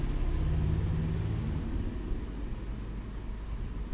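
A low background rumble with a brief hum in its first second and a half, then easing slightly.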